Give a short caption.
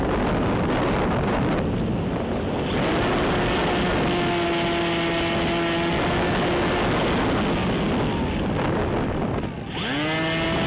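Wind rushing over the microphone of a camera mounted on a flying AXN radio-controlled model plane, with its electric motor and propeller whining under power.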